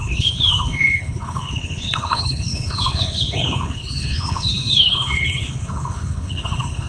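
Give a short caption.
Birds calling.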